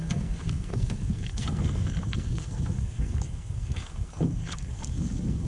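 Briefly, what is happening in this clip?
Canoe being paddled on a lake.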